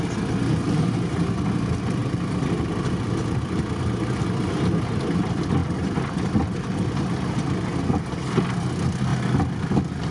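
UAZ's engine running steadily, heard from inside the cab.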